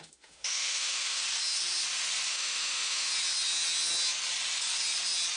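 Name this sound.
angle grinder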